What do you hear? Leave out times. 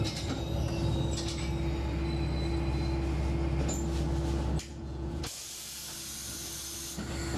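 Diesel railcar running on jointed track and pulling into a station.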